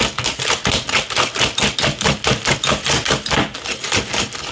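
Wire whisk beating cake batter in a glass bowl, its wires clicking rapidly against the glass at about five or six strokes a second, stopping near the end. The batter is being whisked smooth to break up lumps.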